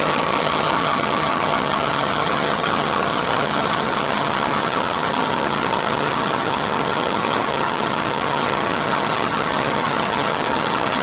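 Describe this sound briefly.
2013 Volvo D13 inline-six diesel engine idling steadily.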